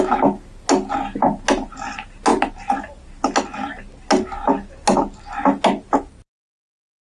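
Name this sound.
wood chopping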